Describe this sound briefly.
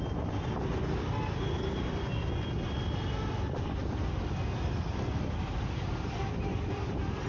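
Riding a motorcycle through city traffic: a steady, loud low rumble of engine and road noise.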